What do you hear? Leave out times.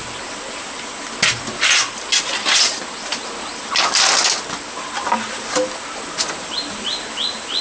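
A large knife chopping into green bamboo poles with sharp strikes at irregular intervals, with several longer stretches of cracking and tearing as the poles split lengthwise into strips.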